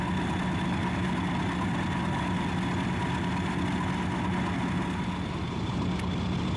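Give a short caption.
BR Class 50 diesel locomotive's English Electric engine idling.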